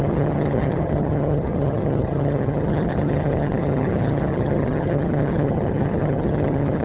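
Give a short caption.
Motorcycle cruising at steady highway speed. Loud, constant wind rush on the bike-mounted camera's microphone all but covers the engine's low, even drone.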